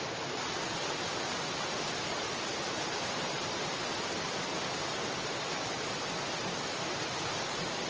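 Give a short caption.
Steady, unchanging rushing noise with no distinct events in it.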